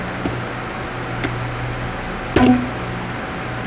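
A sharp double click, like a computer mouse button pressed and released, about two and a half seconds in, with two faint ticks before it, over a steady low hum.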